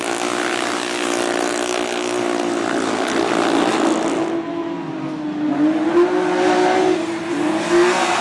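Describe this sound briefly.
Racing engines revving hard on a dirt track, their pitch climbing and falling over and over as the cars and speedway motorcycles power and slide through the corners.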